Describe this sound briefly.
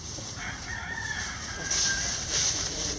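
Free-range hens scratching and pecking through dry pine straw and leaves: an uneven rustle of short crackling strokes.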